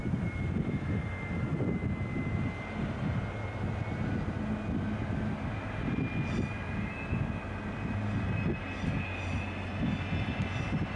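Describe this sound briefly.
Two electric passenger trains, a DB double-deck regional train and an ÖBB S-Bahn unit, rolling slowly past. Steel wheels squeal on the curve in a steady high whine that climbs a little in pitch, over a low hum.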